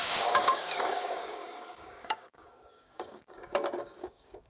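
Compound miter saw finishing a cut through a 2x4, then the blade spinning down with a falling whine over about two seconds. A few knocks and clatters follow as the board is shifted along the saw table.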